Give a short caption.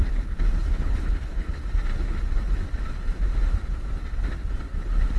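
Wind buffeting the microphone of a camera on a moving electric scooter: a steady, fluttering low rumble.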